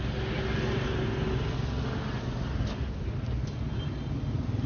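Motorbike traffic: small engines running steadily, a continuous low rumble with a faint engine tone in the first second or so.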